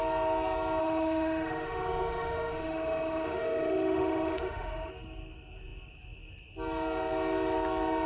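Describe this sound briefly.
Canadian Pacific locomotive's multi-chime air horn sounding as the train approaches.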